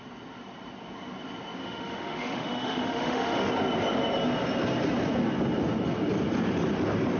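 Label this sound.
freight train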